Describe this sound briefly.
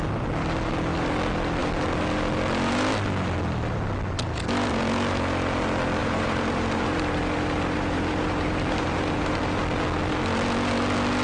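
Off-road vehicle's engine running under way on a dirt track.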